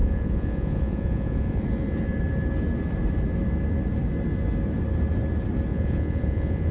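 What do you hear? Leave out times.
Steady engine and airflow noise inside the cabin of a departing Airbus A320-232 with IAE V2500 engines: a loud, even low rumble with a steady whine held over it.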